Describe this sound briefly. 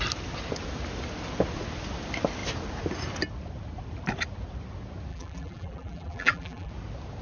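Metal utensils tapping and scraping on an enamel pan and plate, with soft wet sounds of thick sauce over fried fish.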